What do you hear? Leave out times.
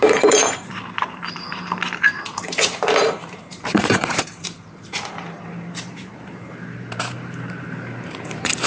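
Sharp metallic clicks and clatter, in two busy spells, as the plug is worked loose from a Maruti Omni's rear differential housing.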